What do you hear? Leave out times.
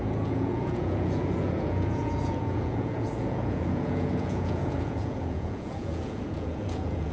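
Volvo B10BLE city bus under way, heard from the passenger cabin: a steady low drone from the engine and ZF automatic gearbox.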